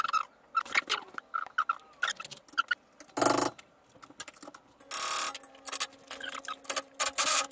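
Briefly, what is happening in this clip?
Scattered clicks and knocks of hand tools working on a car's rear suspension.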